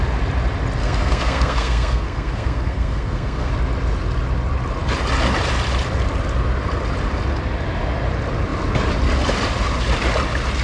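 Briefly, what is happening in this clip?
Sea ambience.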